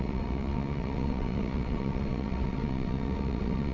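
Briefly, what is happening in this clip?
Singapore MRT Downtown Line train running through a tunnel, heard from inside the carriage: a steady low rumble of wheels on track with a faint constant whine over it.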